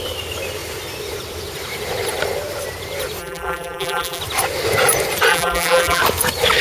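A Weimaraner bounding up close with a stick in its mouth: quick irregular footfalls on grass and breathing. They are faint at first and grow louder from about halfway through as the dog arrives.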